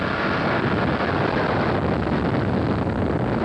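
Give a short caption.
Ski boat engine running at speed under a rush of wind and water.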